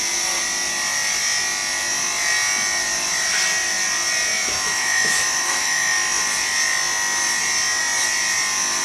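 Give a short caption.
Electric dog clippers fitted with a 16 mm metal guard comb, running with a steady, unbroken hum while shaving a bichon frise's unwashed, curly coat.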